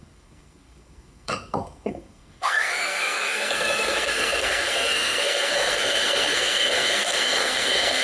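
Three short knocks, then an electric hand mixer switches on with a brief rising whine and runs steadily, its beaters whisking an egg and sugar mixture in a glass bowl; one click comes near the end.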